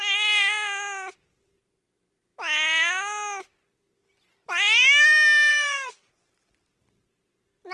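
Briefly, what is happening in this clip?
Domestic cat meowing.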